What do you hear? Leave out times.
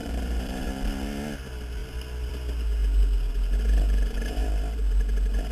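KTM 300 two-stroke dirt bike engine revving up and down over and over while riding a rocky trail, over a heavy low rumble. A few sharp knocks.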